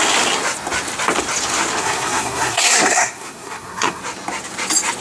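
Blue-nose pit bull panting while lunging at a balloon, with a sharp knock about a second in, a brief loud rush of noise about three seconds in, and another knock near four seconds.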